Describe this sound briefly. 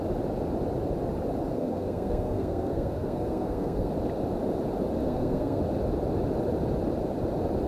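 Steady low rushing noise of wind buffeting the microphone over choppy, shallow sea water.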